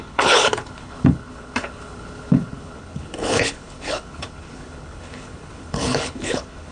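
Food preparation with a fresh green onion: short rasping, rubbing strokes of peeling and cutting, with a few sharp knocks of a knife on a cutting board.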